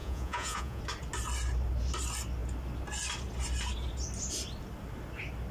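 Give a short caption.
Spoons and forks clinking and scraping against plates as two people eat, a string of short irregular clinks over a steady low hum.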